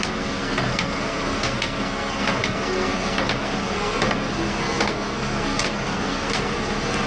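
Engine running steadily, with irregular sharp clicks over it, roughly one or two a second.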